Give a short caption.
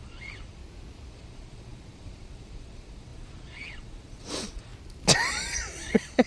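Wind rumbling on the microphone.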